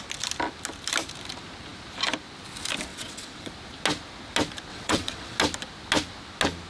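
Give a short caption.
Machete chopping into a green bamboo pole.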